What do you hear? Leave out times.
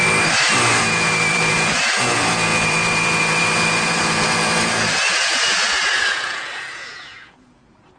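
Bosch GBH 4-32 DFR rotary hammer drilling into a concrete block.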